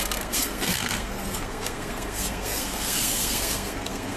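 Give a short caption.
A sheet of origami paper being folded and creased by hand: faint, scattered rustles and crinkles, with a few sharper crisp snaps and scrapes as fingers press and run along the folds, over a low steady hum.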